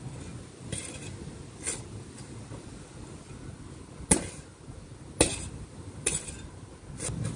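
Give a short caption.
Steel shovel blade chopping and scraping into stony garden soil.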